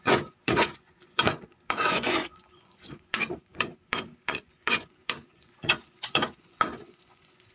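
A spatula scraping and stirring corned beef and diced potatoes in a frying pan, in quick strokes about two a second that stop about six and a half seconds in, with a faint sizzle.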